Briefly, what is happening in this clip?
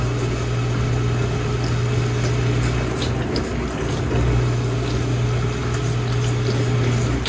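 A cat licking pumpkin purée off a small plastic spoon, with many faint clicking mouth sounds over a steady low hum.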